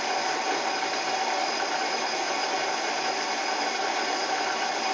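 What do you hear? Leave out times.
1959 KitchenAid KD-12 dishwasher running behind its closed door: a steady pump-motor hum with water churning and spraying inside the tub.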